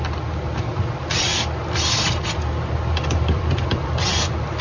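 Cordless screwdriver with a Torx bit driving the handle-kit screws into a chainsaw, in four short bursts about one and a half and three and a half seconds in, over a steady low hum.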